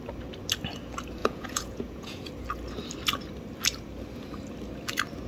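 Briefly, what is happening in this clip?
A person chewing a mouthful of bakso.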